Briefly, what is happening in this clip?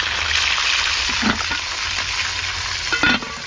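Fish deep-frying in hot oil, a steady dense sizzle throughout.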